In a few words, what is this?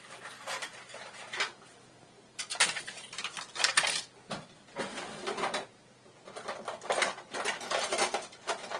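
craft supplies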